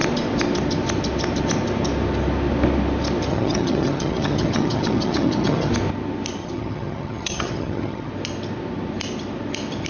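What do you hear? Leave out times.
Grooming scissors snipping through a Persian cat's long facial fur close up.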